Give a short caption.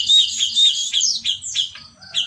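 Caged songbirds singing: an almost unbroken stream of fast, high-pitched trills and chattering phrases.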